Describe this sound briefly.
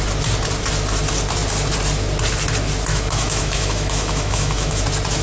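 Hands pressing and patting bread dough flat on a granite countertop: scattered soft pats and taps, with a couple of sharper knocks, over a steady low hum.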